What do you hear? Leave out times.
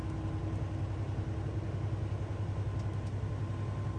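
Truck engine and road noise heard inside the cab while driving: a steady low drone with a few constant tones over it.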